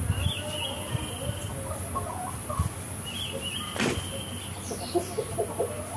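Chickens clucking faintly, with a single sharp click a little past the middle.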